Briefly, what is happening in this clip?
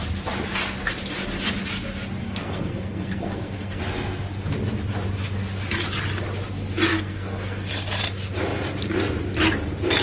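A hand tool scraping and rubbing in irregular strokes over a steady low hum.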